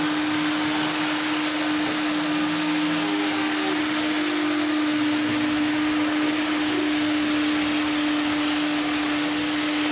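H0 model railway turntable's electric drive running as the bridge slowly turns: a steady hum over faint hiss.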